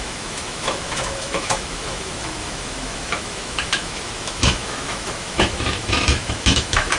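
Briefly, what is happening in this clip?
Scattered light clicks and knocks, of plastic and metal, from hands handling and pushing a graphics card fitted with an Arctic Accelero Xtreme Plus II cooler inside a PC case.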